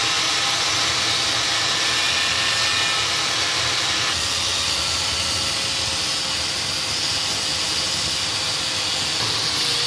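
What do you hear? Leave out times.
Angle grinder with an abrasive disc grinding down a metal block clamped in a vise.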